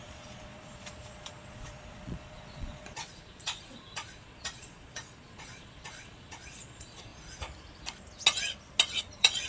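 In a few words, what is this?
utensils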